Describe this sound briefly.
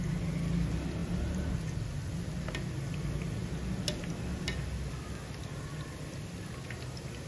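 Onion pakoras deep-frying in hot oil: a steady sizzle. There are a few sharp clicks, and a wire spider skimmer is moving through the fritters in the pan.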